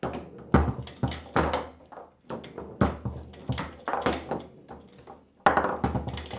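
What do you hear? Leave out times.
Foosball table in play: an irregular run of sharp knocks as the ball is struck by and bounces off the plastic figures and the table walls, with the rods clacking as they are slid and spun.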